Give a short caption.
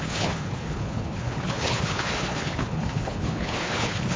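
Clear plastic bag crinkling and rustling as it is handled and pulled off a cushioned kayak seat, in repeated irregular bursts.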